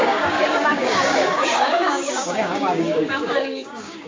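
A group of children chattering, many voices talking over one another, dying down just before the end.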